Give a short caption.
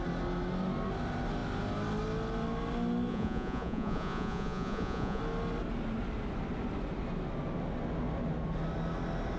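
1964 Mini Cooper S four-cylinder A-series race engine driven hard, climbing in pitch as it accelerates through the gears.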